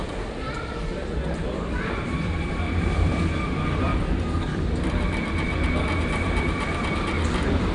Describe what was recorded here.
21.10.2008 15:30: rotierende Werbeplakate im U-Bahnhof Hermannplatz. advertisement posters rotating